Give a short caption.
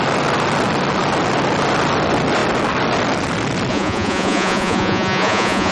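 Freefall wind rushing over a skydiving camera's microphone, loud and steady.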